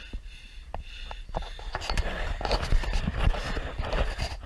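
Footfalls of a person moving quickly over dry ground, with thumps and knocks from the hand-held camera jostling; two heavy low thumps stand out a little after the middle.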